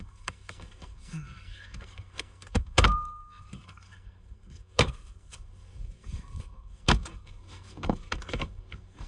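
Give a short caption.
Plastic front section of a 2008 Nissan Frontier's center console being jerked up by hand: a series of sharp plastic clicks, pops and knocks as its retaining clips let go.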